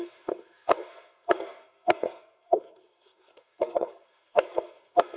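Hammer blows on a wooden board as it is knocked into place in the door sill framing: a run of about eight sharp knocks, roughly every half second, with a short pause near the middle.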